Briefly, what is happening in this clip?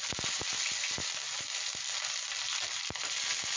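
Nigella seeds sizzling and crackling in hot mustard oil on an iron tawa.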